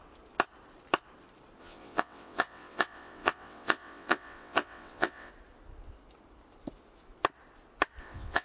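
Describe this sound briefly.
Wooden club striking the spine of a blade set into a short dogwood stick, batoning it to split off a thin blank.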